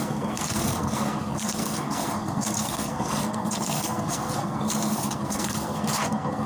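Dry sand poured into a plastic tub of shallow water: a steady gritty hiss with scattered crackles and a few sharper ticks as the grains land and soak.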